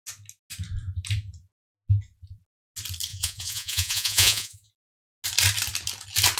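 Foil wrapper of a Pokémon Vivid Voltage booster pack crinkling and tearing as it is handled and opened, in four bursts of rustling.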